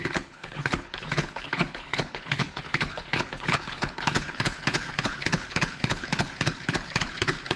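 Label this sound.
salad spinner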